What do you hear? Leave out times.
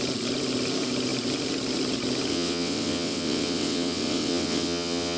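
Miniature scale-model Ford 302 V8 engine running steadily at idle just after being started.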